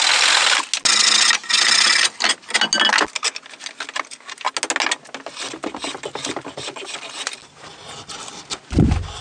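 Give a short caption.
Scattered knocks and clatter of tools and a bench vise on a wooden workbench.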